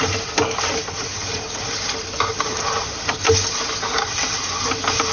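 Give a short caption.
Sewer inspection camera's push cable being fed down the drain line: scattered sharp clicks and knocks over a steady hiss and faint hum.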